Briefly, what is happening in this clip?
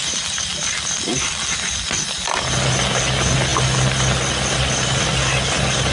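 Squid in coconut milk simmering with a soft sizzle in a wok over a wood fire, with a few sharp clicks of a wooden spatula knocking the pan.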